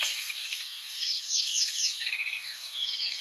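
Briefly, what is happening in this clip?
Dense chorus of many small birds chirping and twittering without pause, short quick high notes overlapping one another.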